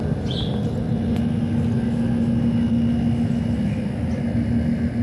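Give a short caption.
Pool heater running: a steady low hum.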